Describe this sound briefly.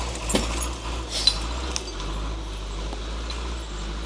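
Forestry harvester's diesel engine running under load as the harvester head feeds and processes a felled spruce trunk.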